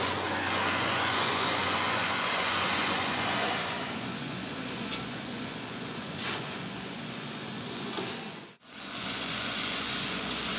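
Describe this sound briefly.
Oxy-fuel cutting torch hissing steadily as it heats and cuts the steel of a rear axle housing.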